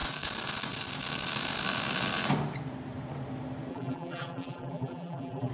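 Hobart wire-feed (MIG) welder arc crackling and hissing for about three seconds. It starts with a few short sputters, then cuts off abruptly. A nut is being welded onto a snapped-off bolt so that the weld's heat loosens it. A low steady hum runs underneath.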